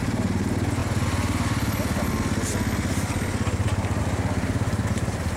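An engine running steadily, a low rumble with a fast, even pulse.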